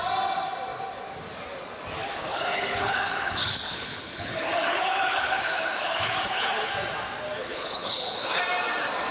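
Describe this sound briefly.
Indoor basketball game echoing in a large sports hall: the ball bouncing on the hardwood court and players calling out to each other throughout, with a few brief high squeaks.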